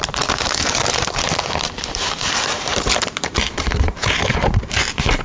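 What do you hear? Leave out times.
Thin printed collage paper handled and torn by hand.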